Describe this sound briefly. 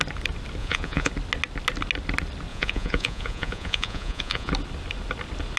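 Heavy rain with many sharp drop ticks on the camera over a steady wash of water.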